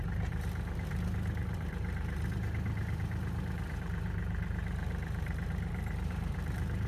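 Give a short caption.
Kubota L3400 compact tractor's diesel engine running steadily, its note shifting slightly a couple of times as the front loader is worked.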